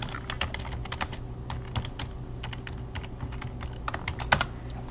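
Typing on a computer keyboard: irregular keystrokes, with a quick run of louder clicks about four and a half seconds in.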